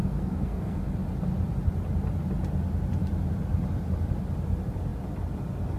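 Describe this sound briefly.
Car cabin road noise while driving at speed: a steady low rumble of tyres and engine.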